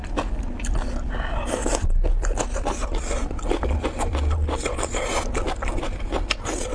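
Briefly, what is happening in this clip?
Close-miked eating sounds: wet, clicking chewing of spicy hot-pot food such as lotus-root slices, with chopsticks scraping and rubbing in the plastic tray, over a steady low hum.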